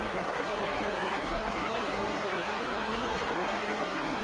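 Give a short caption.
Steady rushing of a fast mountain river's current.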